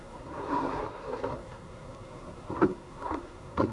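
Brine sloshing and dripping as a hand fishes a pickled cucumber out of a wooden bowl, then four short, sharp knocks as the wooden bowl is shifted on a stainless steel worktop, the last knock the loudest.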